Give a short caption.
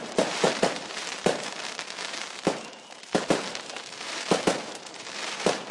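Private fireworks going off in quick succession: many sharp bangs from bursting shells over continuous crackle.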